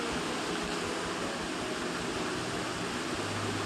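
Steady, even hiss of background noise with a faint low hum.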